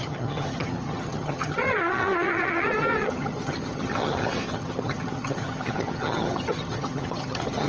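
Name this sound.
puppy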